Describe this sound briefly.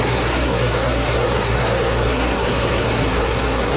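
Farm tractor's diesel engine running steadily under heavy load, a low, even drone.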